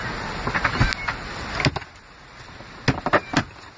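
A handful of separate sharp clicks and light knocks, two in the first half and three in quick succession near the end, over a faint background hiss.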